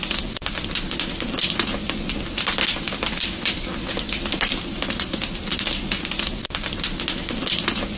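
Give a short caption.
Wood fire crackling in a fireplace.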